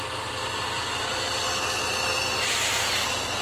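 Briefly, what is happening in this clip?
QSY-class diesel-electric locomotive pulling away from the platform at walking pace. Its engine runs with a steady low drone that slowly grows louder as it draws its coaches past.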